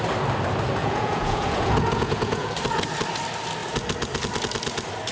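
Airsoft guns firing full-auto: a fast string of sharp clacks, many a second, starting about two seconds in over a steady background din.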